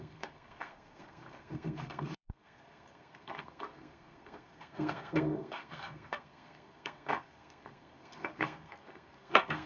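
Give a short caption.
Kitchen knife cutting raw beef into cubes on a plastic cutting board: short clusters of knocks and taps as the blade goes through the meat and meets the board.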